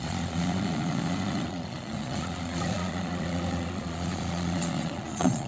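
A JCB backhoe loader's diesel engine running as the machine drives and turns, its note swelling and easing with the throttle. A single sharp clank comes near the end.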